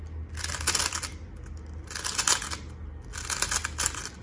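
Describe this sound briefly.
A 3x3 plastic speed cube being turned by hand through an algorithm's sequence of face and slice moves. It makes four quick bursts of clicking and clacking, each a short run of turns.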